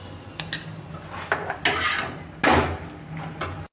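Steel spoon and spatula clinking and scraping against a tawa while a thepla flatbread is oiled and turned, with several sharp clinks and one loud clank about two-thirds of the way through. The sound cuts off suddenly near the end.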